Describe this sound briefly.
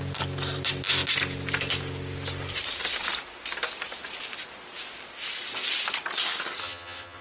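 A sheet of notebook paper being handled.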